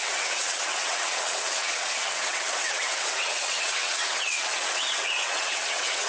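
Steady heavy rain falling on leafy trees, with a few short bird chirps about halfway through.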